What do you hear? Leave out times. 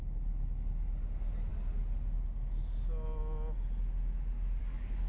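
Steady low rumble of engine and road noise inside a moving car's cabin at moderate speed.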